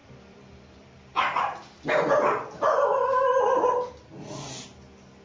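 A dog barking several times starting about one and a half seconds in, one bark drawn out longer, and once more briefly near the end.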